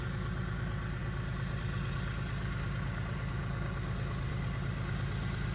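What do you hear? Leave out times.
The diesel engine of a GE ES44ACi diesel-electric locomotive running steadily as the train approaches, growing slowly louder.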